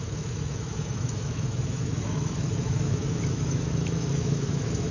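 Steady low engine hum, like a motor vehicle idling nearby, with a few faint ticks over it.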